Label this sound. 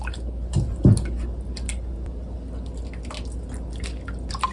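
boiling water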